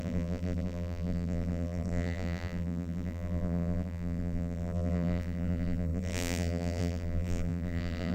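British Shorthair cat purring, a low steady rumble, with a brief rustle about six and a half seconds in.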